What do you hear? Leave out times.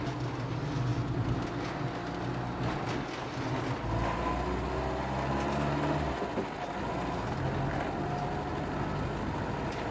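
Renault R5's small four-cylinder engine heard from inside the cabin while driving, with steady road noise; the engine note drops and picks up again a couple of times, and a few light ticks and rattles come through. The transmission mount has just been replaced, and the car runs without its former clunking.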